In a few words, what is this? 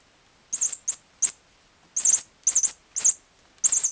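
cat toy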